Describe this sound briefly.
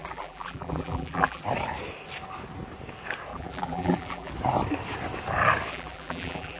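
German Shepherd making short, irregular play noises while tugging on a stick in a tug-of-war.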